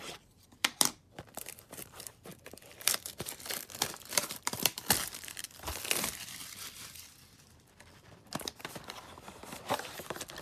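Clear plastic shrink-wrap being torn and peeled off a cardboard trading-card box, in irregular crinkling and crackling bursts. There is a quieter stretch about six and a half to seven and a half seconds in.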